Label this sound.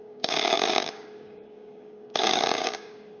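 MIG welder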